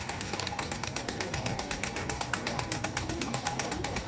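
A broad hand blade chopping thin rods of hard candy into small pieces on a steel bench: a fast, even run of sharp clicks.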